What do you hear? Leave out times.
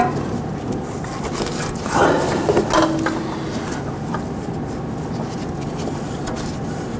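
Scattered light metallic clinks and taps from hand-threading a new oxygen sensor into its exhaust bung and handling its harness against the exhaust pipe.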